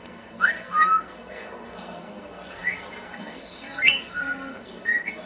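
Cockatiel whistling in short rising notes. There are two about half a second in, then a run of them over the last three seconds.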